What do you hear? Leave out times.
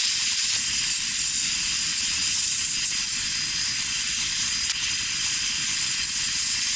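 Abrasive blast nozzle hissing steadily as medium-grit glass media is shot-blasted against a car body shell.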